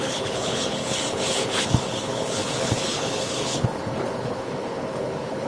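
Folded paper towel wiping oil across a nonstick pan: a scratchy rubbing in uneven strokes that stops about three and a half seconds in.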